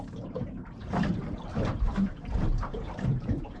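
Water slapping and lapping against the hull of a small boat in irregular splashes, with louder slaps about a second and two seconds in.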